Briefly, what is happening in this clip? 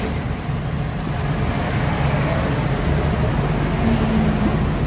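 Truck engine and road noise heard from inside the cab while driving: a steady low rumble.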